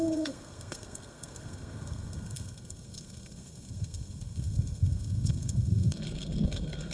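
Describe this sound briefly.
Owl hooting.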